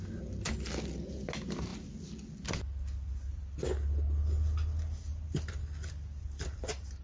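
Folding military shovel digging into soggy earth: a series of sharp scrapes and knocks as the blade cuts and strikes the soil, with a low rumble for a second or so in the middle.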